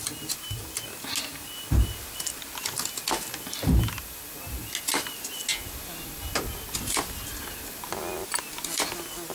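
A knife cutting into a green willow stick to carve a willow whistle. The blade makes sharp, irregular clicks about once a second, with a couple of dull knocks from handling the stick.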